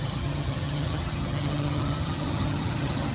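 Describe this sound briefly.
Diesel dump truck engines running and revving, their pitch rising and falling as the trucks move and tip their beds.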